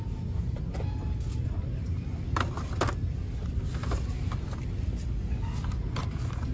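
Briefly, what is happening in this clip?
Steady low rumble with a handful of scattered light clicks and knocks.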